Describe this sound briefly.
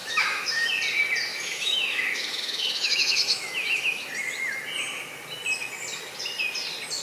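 Several songbirds singing over one another, phrase after phrase almost without a break, over a faint even hiss.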